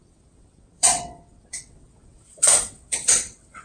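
A knitted cardigan being pulled on, brushing and rustling close to the microphone. About a second of quiet, then a handful of short scratchy clicks and knocks, the loudest a little over three seconds in.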